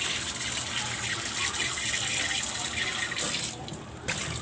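Kitchen tap running and splashing into a stainless steel sink as green chili peppers are rubbed clean by hand in a plastic plate. The water stops near the end, followed by a single short knock.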